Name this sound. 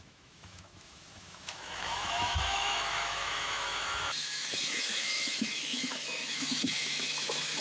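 hair dryer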